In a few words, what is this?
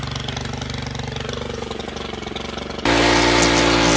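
string trimmer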